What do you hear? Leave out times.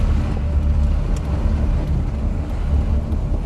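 Vehicle driving: steady road and engine noise.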